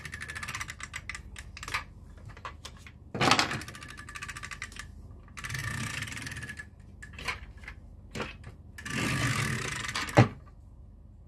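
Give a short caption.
A plastic Thomas & Friends toy train being handled and moved on a tabletop.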